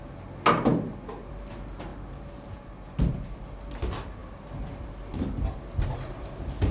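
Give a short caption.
Scattered knocks and thumps of a stage scene change as a metal folding chair is carried off and performers move onto the stage.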